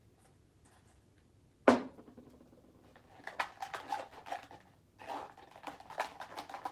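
A single sharp knock about one and a half seconds in as a shaving cream can is set down on the table, then a run of quick scraping and clicking from a utensil stirring inside a small plastic tub.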